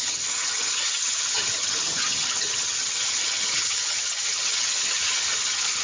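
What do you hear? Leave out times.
Diced potatoes frying loudly in a hot skillet as they are turned with a metal spatula: a few spatula clanks and scrapes against the pan.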